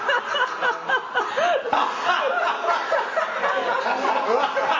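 A group of people laughing and chuckling together, several voices overlapping without a break.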